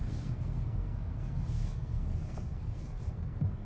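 Steady low rumble of a moving car heard from inside the cabin, with one short knock about three and a half seconds in.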